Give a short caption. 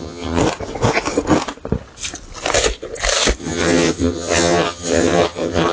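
Powder-coated ice chunks being bitten and chewed close to the microphone.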